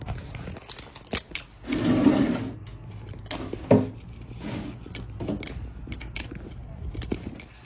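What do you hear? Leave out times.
Scattered knocks, rubs and scrapes from close handling.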